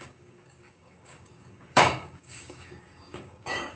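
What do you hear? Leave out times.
A metal utensil knocking and clinking against a metal cooking pan of simmering curry.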